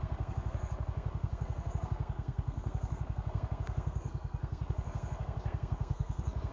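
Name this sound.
engine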